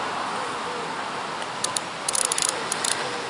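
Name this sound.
fishing reel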